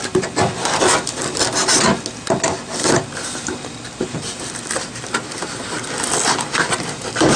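Hands rubbing and sliding over a cardboard shipping box and its packing tape, in short irregular scraping strokes. Near the end a louder, longer scraping as the tape is cut with a blade to open the box.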